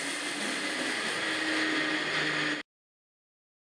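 Electric mixer grinder with a stainless steel jar running steadily; the sound cuts off suddenly about three seconds in.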